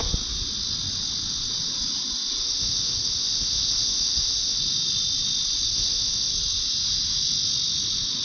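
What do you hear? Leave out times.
Cicadas singing in a steady, dense, high-pitched chorus that cuts in and out abruptly.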